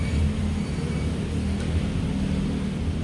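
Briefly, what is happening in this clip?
Steady low hum of a running motor.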